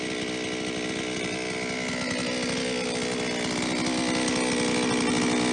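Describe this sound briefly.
Solo 644 chainsaw's two-stroke engine idling steadily with a metallic rattle ("das Ding klappert"). The rattle is piston slap from a worn piston, which was later measured with about 0.12 mm of clearance in the cylinder.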